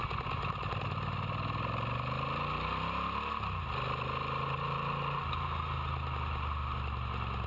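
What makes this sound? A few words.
motorcycle engine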